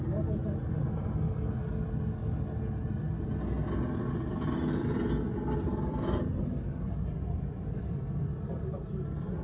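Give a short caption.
Indistinct voices of people talking in an enclosed space over a steady low rumble.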